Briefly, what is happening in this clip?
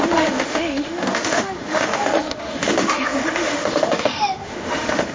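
Indistinct chatter of onlookers throughout, with irregular scraping and knocking as a Clydesdale colt rubs its rump against a fence rail to scratch an itch.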